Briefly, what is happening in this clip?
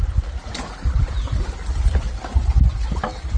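Water sloshing and trickling around a person wading at a culvert mouth while sticks are raked out of a beaver-dam clog, with irregular sharp knocks and clatters of wood and the rake.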